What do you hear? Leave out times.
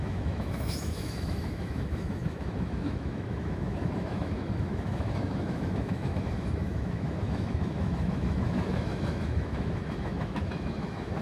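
Freight train cars (flatcars, covered hoppers and boxcars) rolling past in a steady rumble, the wheels clicking over the rail joints.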